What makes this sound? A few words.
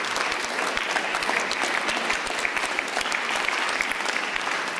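applause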